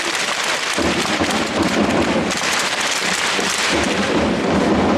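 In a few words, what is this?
crowd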